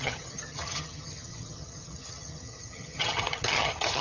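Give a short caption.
Soybean sprouts being dropped by hand into a pot of boiling soup.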